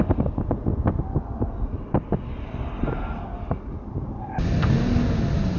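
Pickup truck driving through a handling test: a low rumble with a run of sharp knocks and clicks. About two-thirds of the way in, the sound changes abruptly to fuller engine and road noise with a tone that dips in pitch.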